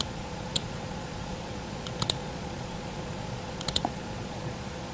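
Computer mouse clicking: two single clicks, then a quick double-click, then a fast burst of three clicks, over a faint steady hum.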